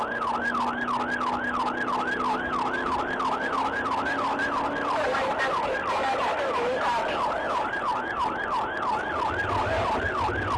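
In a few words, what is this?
police siren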